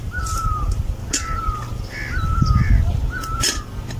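A bird calling over and over, short slightly falling notes repeated more than once a second, with two sharp clicks in between.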